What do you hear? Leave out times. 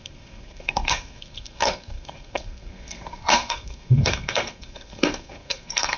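Close-up biting, crunching and chewing of dry, dark grey clay chunks.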